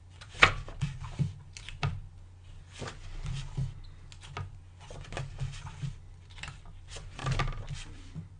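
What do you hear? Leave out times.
Pages of a hardcover art book being turned by hand: a long series of short paper flips and rustles, over a low steady hum.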